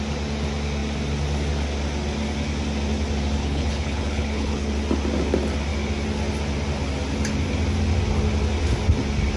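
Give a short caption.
Large floor drum fan running steadily with a low hum, with a few short knocks over it.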